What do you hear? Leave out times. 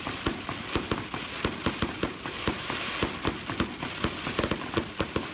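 Fireworks crackling overhead: a dense run of sharp pops and crackles over a steady hiss, starting abruptly.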